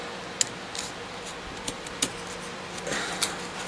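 Scissors snipping through a folded piece of thin white card, a handful of short, quiet snips at uneven intervals.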